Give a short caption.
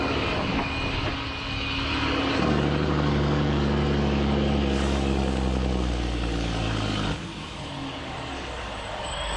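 Diesel engine of a 1984 Peterbilt 362 cabover semi pulling away under load with a heavy trailer. Its pitch climbs through each gear and drops at every shift, several times over.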